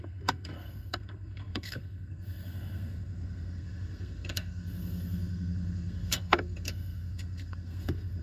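A steady low hum with scattered sharp metallic clicks and clinks, a few seconds apart, two of them close together.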